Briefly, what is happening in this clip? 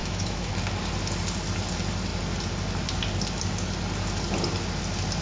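Besan-batter pakoras deep-frying in hot oil in a pan: a steady sizzle with scattered small pops and crackles.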